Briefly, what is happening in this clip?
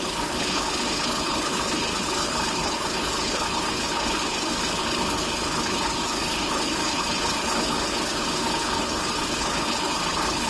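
Lister Petter AD1 single-cylinder air-cooled diesel generator running steadily at its governed 3000 rpm, driving its Markon alternator, with an even, unchanging drone.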